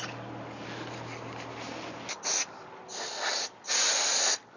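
Short hissing bursts from an aerosol spray can, three in a row starting a little over two seconds in, the last the longest and loudest.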